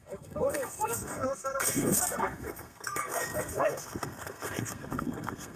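Indistinct raised voices, then the knocks, shuffling and rustle of a scuffle as several officers seize a woman who struggles against them. The voices start about half a second in, and the scuffle noises thicken from about one and a half seconds in.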